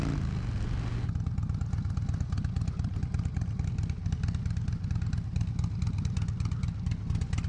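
Harley-Davidson Low Rider S's 110-cubic-inch Twin Cam V-twin running under the rider, first at road speed with wind noise. After about a second it is off the throttle and running at low revs with an uneven, pulsing rumble as the bike slows to a stop.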